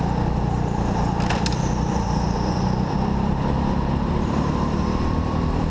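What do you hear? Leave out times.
Indoor rental go-kart's engine running hard, its whine climbing in pitch down each straight and dropping back into the corners, several times over.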